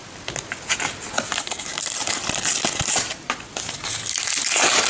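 A Panini football sticker packet crinkling in the hand and being torn open. It comes as two bouts of crackling, about two seconds in and again near the end, with small clicks between.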